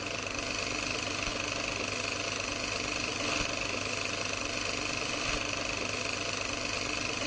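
Film projector running steadily, a continuous mechanical whirr and rattle of film being fed through.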